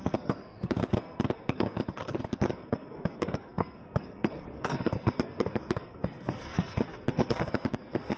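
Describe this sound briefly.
Fireworks being fired at close range from ground racks.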